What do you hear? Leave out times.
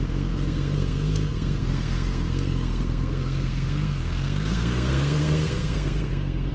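Sport motorcycle engine running while riding at low speed.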